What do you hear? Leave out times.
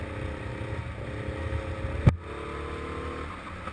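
Four-stroke kart engine heard onboard, revving up and dropping back again and again through a lap, with a rumble underneath.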